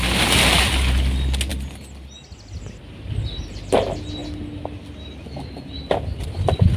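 Dry leaves and twigs rustling and crackling as the basket trap is set and adjusted, loudest in a long rustle about half a second in, with scattered snaps of twigs. Footsteps crunch on the leaf litter near the end, with faint bird chirps.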